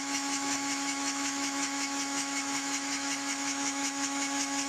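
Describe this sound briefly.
A Dremel-type rotary tool driving a belt-driven tool post grinder spindle, running at a steady pitch along with the turning 7x mini lathe, while a small grinding point grinds the chuck jaws true. A steady whine with a faint hiss; it does not change.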